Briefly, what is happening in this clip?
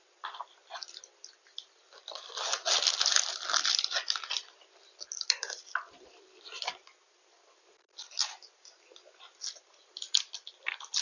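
Close-miked eating sounds: chewing of a crispy fried chicken fillet and fries, with irregular crunches and wet mouth clicks.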